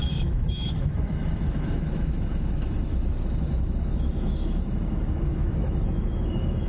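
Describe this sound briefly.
Steady rumble of a car driving on a city road, heard from inside the cabin.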